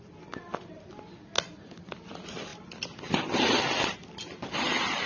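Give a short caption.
Woven plastic sack rustling and scratching as it is handled and a needle with yarn is worked into its weave: a few light clicks.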